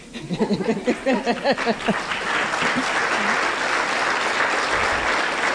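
Audience applauding, the clapping swelling in after a voice in the first two seconds and then holding steady.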